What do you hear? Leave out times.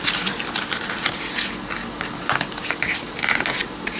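A sheet of paper being folded and creased flat by hand: soft rustling broken by short, crisp crackles.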